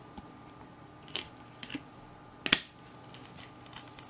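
A Blu-ray steelbook case and disc being handled: a few light plastic clicks and taps, with one sharp snap about two and a half seconds in.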